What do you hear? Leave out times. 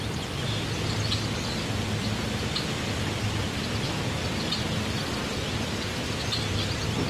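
Short, scattered bird chirps over a steady low background noise.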